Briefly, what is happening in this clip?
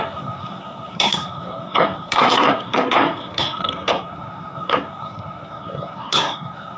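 Two Beyblade spinning tops battling in a plastic tub: repeated sharp clacks as they strike each other and the plastic wall.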